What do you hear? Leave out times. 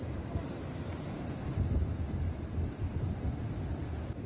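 A river in flood, its muddy torrent rushing past in a steady roar, with wind buffeting the microphone.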